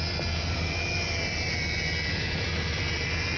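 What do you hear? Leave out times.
A sailing yacht's inboard diesel engine running steadily while motoring at low speed. There is a steady low hum, with a higher whine above it that wavers slowly in pitch.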